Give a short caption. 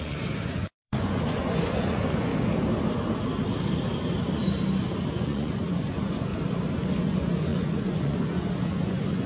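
Steady rumble of road traffic.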